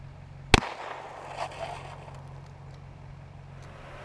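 A single shot from a .44 Marlin lever-action rifle about a second in, with a short echo trailing off.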